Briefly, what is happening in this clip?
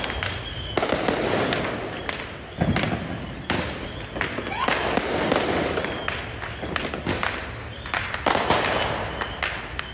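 Fireworks and firecrackers going off in irregular sharp bangs and pops, several in quick runs of two or three.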